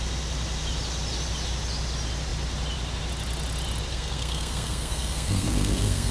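Steady low hum with faint high insect and bird chirps. About five seconds in, a hummingbird's wings start humming close by as it moves around the feeder.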